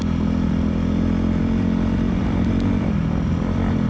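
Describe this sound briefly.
Honda CRF250R dirt bike's single-cylinder four-stroke engine running and revving up and down.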